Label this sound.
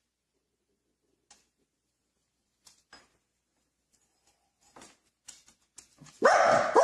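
dog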